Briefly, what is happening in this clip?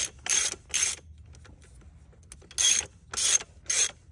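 Hand ratchet (a 90-tooth ratchet) clicking as it is swung back and forth on the alternator's belt-adjusting bolt, a short burst of pawl clicks on each return stroke.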